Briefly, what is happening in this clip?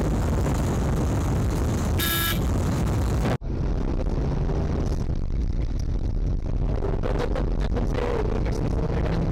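Loud engine and road noise heard from inside a moving vehicle's cabin on a dirt road, broken by a few abrupt cuts.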